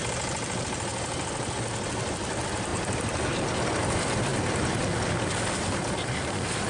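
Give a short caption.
Long-tail boat's motor running steadily at speed, with the rush of water and wind along the hull.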